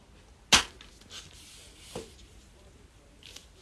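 A metal steelbook DVD/Blu-ray case being opened by hand: one sharp click a little under a second in, then soft handling rustle and a second, lighter click.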